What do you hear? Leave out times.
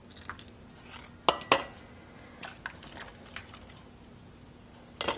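Kitchen utensils clinking on glass mason jars as a ladle and canning funnel are moved between them.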